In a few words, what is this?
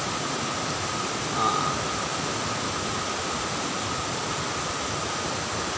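waterfall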